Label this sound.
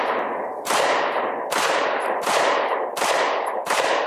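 pistol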